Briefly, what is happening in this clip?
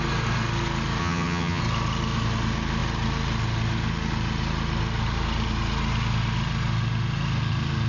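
Scag zero-turn riding mower running with its blades engaged, mowing: a steady engine hum under the rush of the cutting deck.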